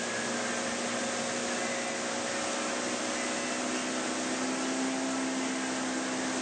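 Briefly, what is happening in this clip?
Towing motorboat's engine running steadily at speed, with a constant rush of wind and water.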